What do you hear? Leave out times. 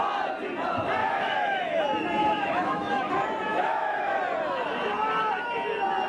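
Large street crowd shouting and chanting slogans, many voices overlapping, loud and continuous.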